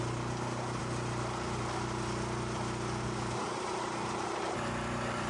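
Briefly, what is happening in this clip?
Small single-cylinder engine of a 400-litre Menegotti concrete mixer running steadily and turning the loaded drum, with a grinding mechanical clatter over the engine hum.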